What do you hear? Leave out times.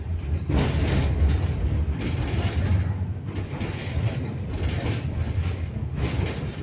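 71-623-04 tram running along the track, heard from inside: a steady rumble of wheels on rails with frequent irregular clicks and knocks from the track.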